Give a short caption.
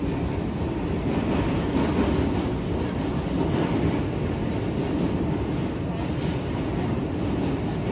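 New York City subway B train heard from inside the car while crossing a steel truss bridge. The train runs steadily with a continuous low rumble of wheels on rail and occasional clicks over rail joints.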